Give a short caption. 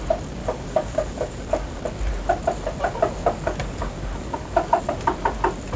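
Chickens clucking softly.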